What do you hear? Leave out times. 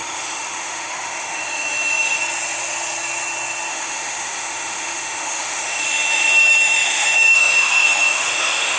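Handheld hair dryer running, blowing air over wet acrylic pour paint.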